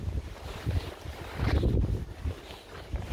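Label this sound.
wind noise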